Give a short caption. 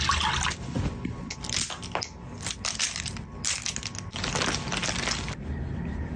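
Makeup sponge being squeezed and rinsed in a glass of soapy water at a sink: irregular splashing and squelching water, with bursts that come and go.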